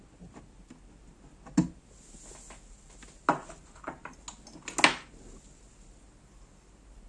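Handling noise while vacuum tubes are swapped on a tube tester: a sharp knock about one and a half seconds in, then a cluster of clicks and knocks a little later, the loudest near its end.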